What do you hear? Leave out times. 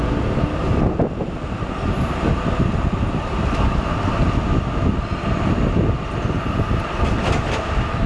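Wind buffeting the microphone of a camera on a moving bicycle, over the running noise of city traffic and trams.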